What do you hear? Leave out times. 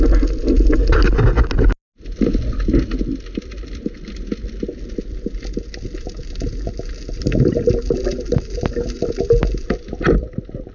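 Water sloshing and gurgling, with scattered small knocks.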